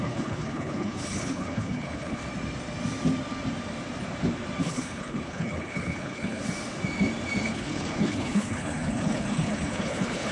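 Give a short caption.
Electric-hauled passenger train departing past the platform.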